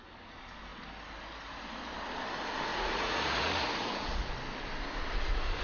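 Passing road traffic on wet asphalt: a van drives by, its tyres hissing on the wet road and swelling to loudest about three and a half seconds in. After that a low rumble comes in as a second car draws close.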